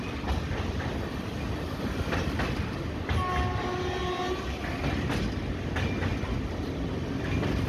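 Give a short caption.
Passenger train of the Pune–CSMT Intercity Express running, with a steady rumble and wheels clicking over the rail joints.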